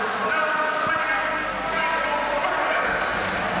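Steady murmur of a crowd of spectators, indistinct voices talking over one another in an indoor pool hall.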